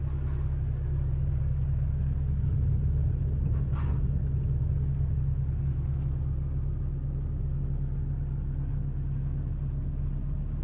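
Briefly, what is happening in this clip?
Case CX160D hydraulic excavator's 112 hp Tier 4 diesel engine running steadily, heard from inside the cab as a low, even hum.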